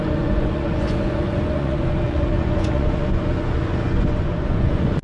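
Bow-mounted electric trolling motor running with a thin steady whine over a steady low rumble, breaking off abruptly near the end.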